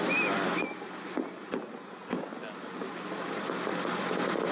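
Distant fireworks: four sharp reports spaced about half a second apart, then near the end a rapid run of many small crackling pops from crackle stars.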